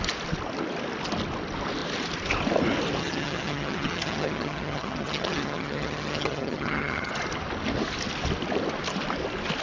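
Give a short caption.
Water splashing and rushing along the hull of a kayak being paddled through choppy current, with wind buffeting the microphone.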